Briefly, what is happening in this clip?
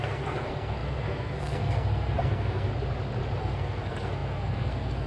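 Shallow creek water running over rocks, a steady rushing.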